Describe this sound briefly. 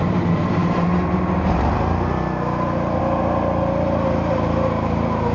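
Coot ATV's engine running steadily while driving slowly along a rough woodland trail.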